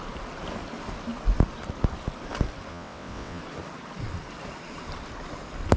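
Footsteps through dry leaf litter and sticks, with a few sharp crackles and snaps, the loudest near the end, over a steady hiss of wind on the microphone and creek water.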